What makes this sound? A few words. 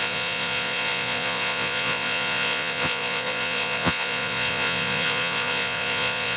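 welder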